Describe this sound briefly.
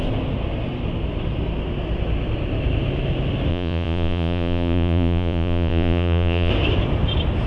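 Steady motor-vehicle running noise: a continuous rumble with a low engine drone.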